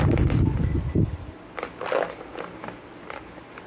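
Handling noise from a collagen supplement bottle being picked up and turned over. A loud, dull thumping and rustling burst lasts just over a second, then a few scattered clicks and knocks follow.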